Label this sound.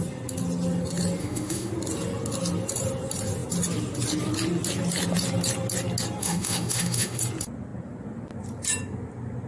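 fork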